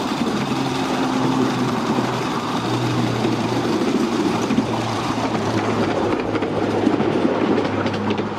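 Miniature ride-on railway train running along the track: the wheels rumble on the rails under a low steady engine hum that dies away about two-thirds of the way through, with scattered clicks over the last few seconds.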